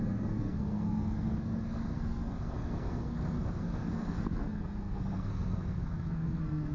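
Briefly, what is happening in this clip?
Yamaha YZF-R125's 125 cc single-cylinder four-stroke engine running at a steady cruise.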